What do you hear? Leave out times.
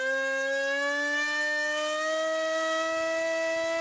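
Turnigy 3648-1450 brushless outrunner motor spinning a 7.5 APC propeller on a bench run.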